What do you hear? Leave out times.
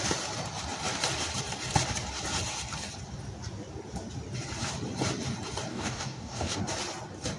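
Cardboard boxes rustling and scraping against each other and against leafy branches as they are fitted over a small tree, with irregular crackles and a few quieter pauses.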